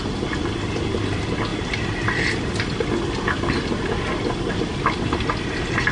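A pot of soup simmering on the stove: a steady low bubbling with small scattered pops.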